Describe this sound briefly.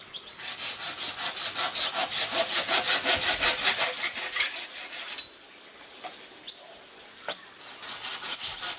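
Hand saw cutting green bamboo into short tubes, in quick back-and-forth strokes that stop briefly a couple of times.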